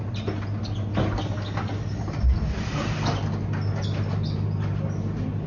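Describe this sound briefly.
Grocery store ambience: a steady low hum, likely from the drink coolers, under scattered clicks and handling rustles.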